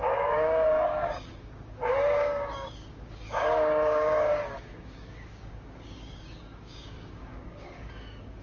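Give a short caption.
A moose calling.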